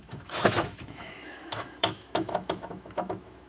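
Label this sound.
cordless drill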